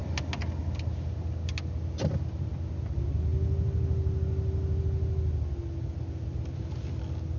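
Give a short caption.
Truck engine running, heard from inside the cab as it pushes a large round hay bale.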